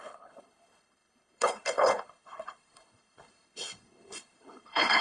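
Kitchen utensils knocking and clinking: two sharp knocks about two seconds in, a few faint clicks, then a short clatter near the end.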